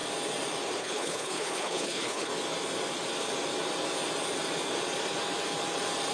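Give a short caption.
Steady rushing whine of a parked jet airliner running on the apron, with one steady pitched tone held through it.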